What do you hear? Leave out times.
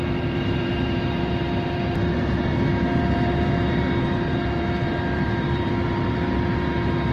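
Helicopter in flight, heard from inside the cabin.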